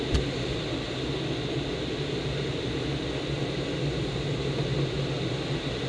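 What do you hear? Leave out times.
Steady rush of air over a glider's canopy heard inside the cockpit in flight.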